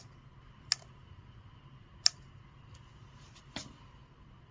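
About five sharp plastic clicks, spaced irregularly, as a wireless LED turn-signal unit and its remote are handled and their buttons pressed during power-on.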